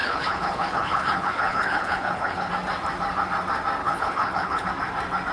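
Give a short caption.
Tinplate toy train running on metal track: a continuous rattle of fast, dense wheel clicks over a steady low hum.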